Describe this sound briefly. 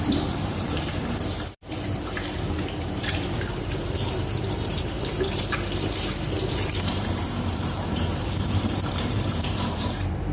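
Kitchen tap running steadily into a sink as charred ginger is washed clean.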